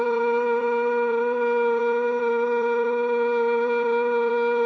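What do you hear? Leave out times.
Sentry 10V3X outdoor warning siren sounding its steady alert signal: one loud, unwavering tone that holds the same pitch throughout.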